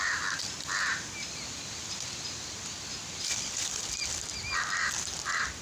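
Two pairs of short, harsh animal calls, each call about a third of a second long, one pair near the start and another about four and a half seconds in, over faint clicks and rustles in dry leaf litter.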